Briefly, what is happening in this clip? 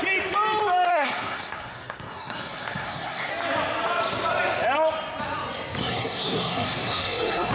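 Basketball game on a hardwood court in a large gym: the ball bouncing, sneakers squeaking and players and spectators calling out, all echoing in the hall.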